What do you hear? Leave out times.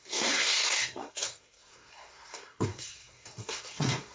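Clear packing tape pulled off a handheld tape dispenser in several loud rips, mixed with the rustle and crinkle of bubble wrap being handled and folded around a box.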